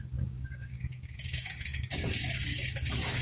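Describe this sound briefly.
A BMX pedal being worked off its crank arm with a hand tool. A sharp metal click comes first.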